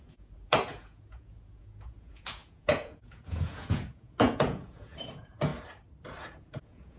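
Kitchen knife cutting an onion on a wooden chopping board: irregular knocks of the blade against the board mixed with short slicing and scraping strokes.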